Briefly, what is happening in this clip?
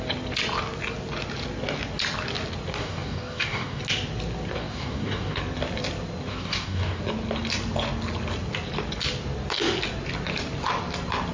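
Close-up eating sounds of a person eating chicken feet in red chili sauce with rice by hand: chewing and biting with many short, sharp mouth clicks and smacks.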